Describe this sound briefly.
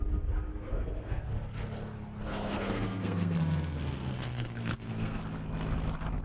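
Rolls-Royce Merlin V12 engine of a Hispano HA-1112-M1L Buchón (licence-built Messerschmitt 109 G-2) in aerobatic flight.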